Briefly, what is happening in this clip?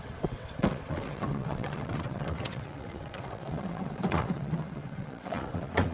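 Mack rear-loader garbage truck's diesel engine idling steadily, its note swelling a couple of times.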